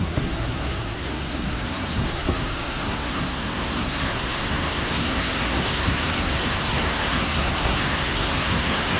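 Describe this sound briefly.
Düden Waterfall's water pouring and crashing, heard from the rock cave behind the falls.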